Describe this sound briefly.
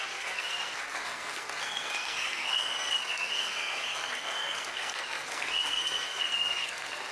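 Studio audience of children and adults applauding steadily, with many short, shrill high-pitched calls over the clapping.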